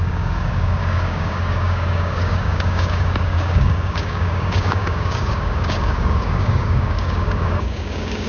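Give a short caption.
Pickup truck engines running as the trucks plow snow.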